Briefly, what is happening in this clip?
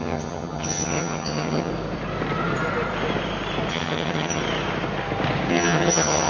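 Trials motorcycle engine idling and blipping as the rider balances on the obstacles.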